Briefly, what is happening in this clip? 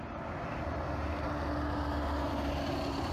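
Aer Lingus Regional ATR 72-600's twin Pratt & Whitney PW127 turboprop engines running as the aircraft rolls past on the ground.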